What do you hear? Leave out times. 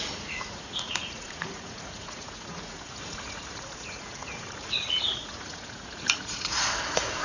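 Batter-coated green pea cutlets deep-frying in hot oil in a steel pan: a steady sizzle with scattered crackles.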